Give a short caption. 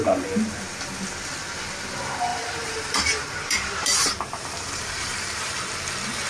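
Chow mein noodles being stir-fried in a black iron kadhai: a steady sizzle.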